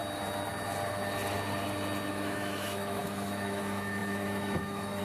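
CNC router spindle milling a rotating foam block: a steady machine hum and whine with several held tones that shift in pitch a few times as the cut moves, and a brief dip near the end.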